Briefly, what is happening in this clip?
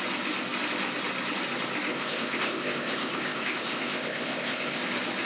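Metal lathe running under power while its tool turns a metal R8 shank under coolant: a steady mechanical drone with a constant gear hum.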